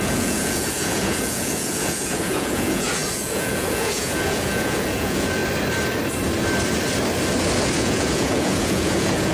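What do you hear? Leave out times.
Freight train of covered hopper cars rolling past close by: a steady, loud rumble and rattle of wheels on rail, with irregular knocks and a thin steady high tone running through it.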